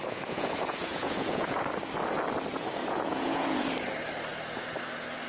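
Bus engine running as the bus moves along the road close by, its pitch rising briefly about three and a half seconds in.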